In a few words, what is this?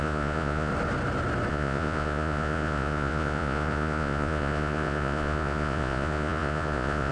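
ferry engine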